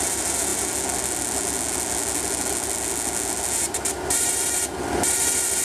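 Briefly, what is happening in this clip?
Alternator-driven Tesla coil rig running at 20-volt operation: a steady mechanical drone under a strong high hiss.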